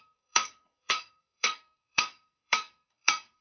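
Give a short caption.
Hand hammer forging a hot bar of 5160 steel on an anvil, squaring the round bar into a rectangular section.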